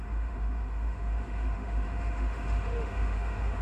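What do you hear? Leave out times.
Grain train approaching and passing.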